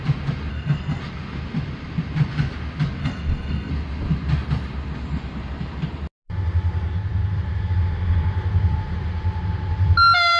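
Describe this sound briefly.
Diesel-electric locomotive hauling a passenger train past: a steady low engine drone with wheels clattering over the rails.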